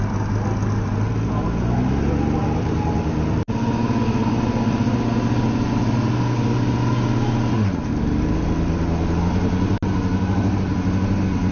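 Kawasaki ZX-10R motorcycle engine running steadily during an exhaust emissions test, with the tester's probe held in its aftermarket exhaust. Its pitch falls a little about seven and a half seconds in.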